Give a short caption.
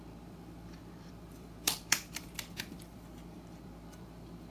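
A steady low hum.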